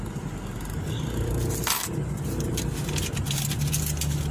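Car engine running at low speed with road noise, heard inside the cabin as the car creeps forward. There is a short scrape about two seconds in and light clicking and rustling later on.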